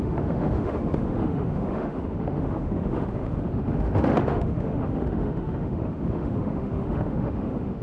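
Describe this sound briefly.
Wind buffeting the microphone.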